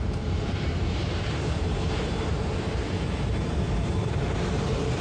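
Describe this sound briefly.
Boeing 757-224's twin Rolls-Royce RB211 turbofans at takeoff thrust as the jet climbs away.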